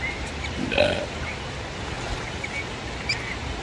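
Australian ringneck (twenty-eight) parrots calling faintly: a few short chirps, with one louder, harsher call about a second in.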